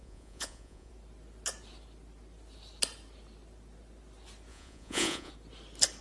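A golden retriever puppy mouthing and nibbling at a person's face: faint, sharp wet clicks and smacks, five in all, spaced about a second apart, the fourth a little longer.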